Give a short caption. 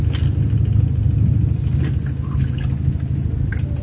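Scattered light clicks and taps of fishing tackle being handled over a steady low rumble.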